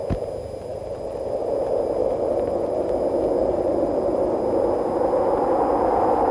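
Hiss of an old radio broadcast recording, swelling slowly, with a single click just under half a second in.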